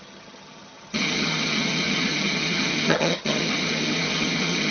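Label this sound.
steam explosion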